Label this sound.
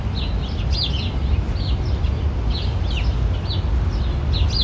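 bird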